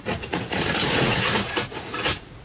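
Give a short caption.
Irregular clicking and clattering of small hard plastic parts being handled, in several bursts.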